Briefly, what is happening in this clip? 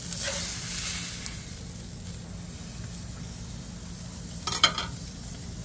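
Ground beef patty sizzling on minced garlic in a hot cast iron pan.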